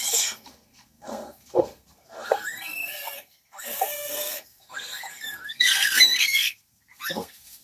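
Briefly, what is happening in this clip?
Three-day-old piglet squealing in repeated shrill bursts while held and restrained for an iron injection.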